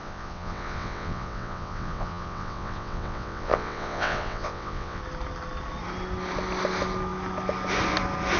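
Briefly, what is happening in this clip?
Wind rumbling on the microphone under the faint drone of an RC Cap 232's brushless electric motor (RC Timer 1150kv) turning a 9x4 propeller high overhead.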